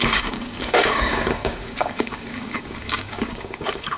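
A person chewing and slurping a large mouthful of instant ramen noodles: quiet, irregular wet mouth sounds and short slurps, the loudest about a second in.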